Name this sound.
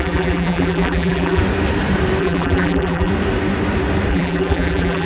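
freight train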